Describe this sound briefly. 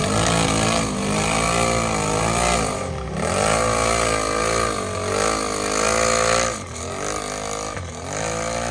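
A mud-racing off-road vehicle's engine revs hard under load through a mud hole, its pitch swinging up and down over and over.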